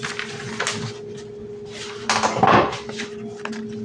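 Printed paper sheets being handled and rustled, with a louder shuffle about two and a half seconds in. A faint steady hum runs underneath.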